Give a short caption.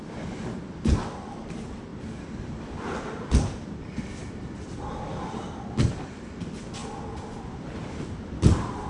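Bare feet landing on foam martial-arts mats during standing long jumps.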